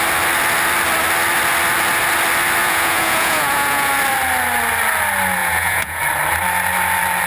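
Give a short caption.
Suzuki Hayabusa inline-four motorcycle engine of an autograss single-seater racing flat out, heard on board, its pitch rising and falling with the throttle.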